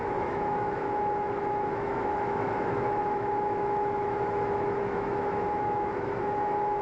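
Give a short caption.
A machine running steadily, with a constant hum and a steady whine over it that never changes.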